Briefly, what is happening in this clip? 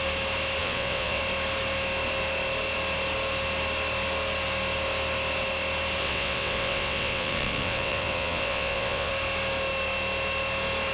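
Blade 400 electric RC helicopter in flight, heard close up from a camera mounted on it: a loud, steady high whine from the motor and gears over rotor noise, its pitch holding level throughout.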